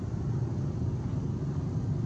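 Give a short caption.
Steady low background rumble outdoors, even throughout, with a few faint ticks and no distinct event.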